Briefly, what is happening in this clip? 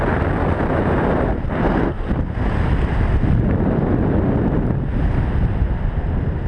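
Wind rushing and buffeting over the jumper-mounted camera's microphone during a parachute descent under an open canopy: a loud, steady, gusty noise.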